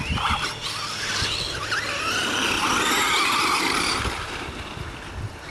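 Radio-controlled monster trucks' motors whining, rising and falling in pitch as they accelerate and slow on the dirt track. The whine is loudest about two and a half seconds in and fades near the end.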